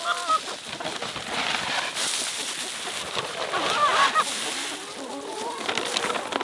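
A flock of backyard chickens calling and clucking while they feed, with short pitched calls near the start and again about four seconds in, over scattered light taps.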